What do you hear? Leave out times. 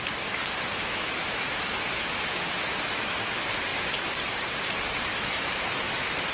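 Steady rain falling on forest leaves and ground, a continuous even patter with scattered individual drops ticking sharply.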